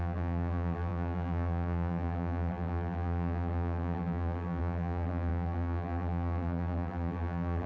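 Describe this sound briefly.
Sherp ATV's diesel engine running steadily under load, heard from inside the cab as the vehicle drives through deep mud.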